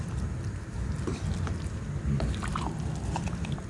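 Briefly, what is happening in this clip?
Thick stew simmering in a pot: irregular soft pops and clicks of bubbling sauce over a steady low rumble.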